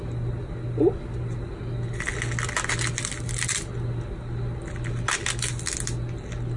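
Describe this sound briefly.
Pomegranate rind cracking and tearing as hands pry the scored fruit apart into segments: a string of short crisp cracks.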